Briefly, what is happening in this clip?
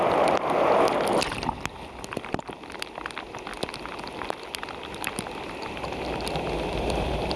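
Whitewater pouring over a river weir, heard close up from a kayak surfing in the weir's stopper: rushing, gurgling water.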